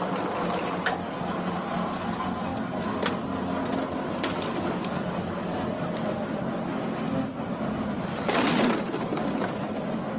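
Horizontal baler and feed conveyor running with a steady machine hum. Over it, PET plastic bottles give a few sharp single cracks, and there is a louder crunching burst about eight and a half seconds in.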